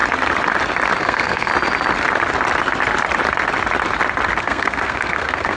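A large crowd applauding, dense steady clapping throughout.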